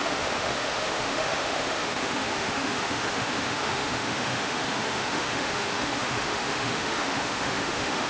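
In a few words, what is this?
waterfall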